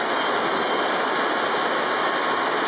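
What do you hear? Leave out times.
Steady rushing hiss of machinery as an 1878 Godard & Massey compound rotative beam engine turns over without steam, with no distinct beat or knocks.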